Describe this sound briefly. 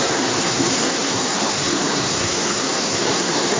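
Heavy rain pouring steadily onto a concrete street, a dense, even hiss of splashing water.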